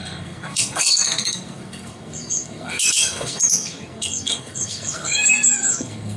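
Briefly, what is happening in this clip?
Lovebirds calling.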